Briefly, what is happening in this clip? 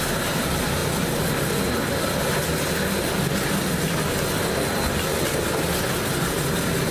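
A turntable stretch-wrapping machine running, turning a load while plastic film unwinds onto it. A steady mechanical noise with no pauses.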